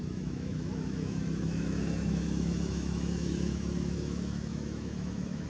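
A motor vehicle's engine, growing louder to a peak about halfway through and then fading as it passes.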